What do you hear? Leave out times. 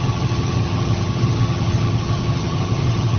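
Air-cooled VW-type flat-four engine powering a home-built hydraulic log splitter, running steadily.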